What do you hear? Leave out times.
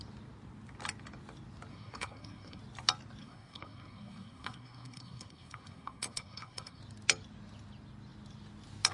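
Hand ratchet wrench with a 13 mm socket clicking in short, irregular runs as the nut is backed off the hinge bolt of a cantilever patio umbrella.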